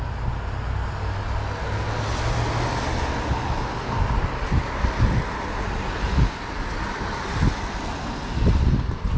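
A road vehicle passing: tyre hiss and engine rumble swell over a few seconds and then fade. Several short low thumps come in the second half.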